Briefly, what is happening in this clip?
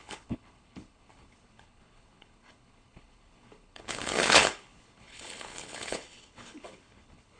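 A deck of tarot cards being shuffled by hand: a few light taps and clicks.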